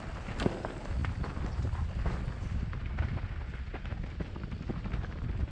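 Mountain bike riding fast down a dry dirt singletrack: wind rumbling on the microphone and tyres rolling over the ground, with frequent knocks and rattles from the bike over bumps and one sharp knock about half a second in.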